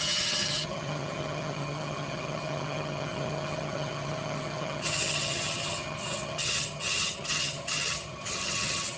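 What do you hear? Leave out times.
Turning tool cutting a large block of wood spinning on a lathe.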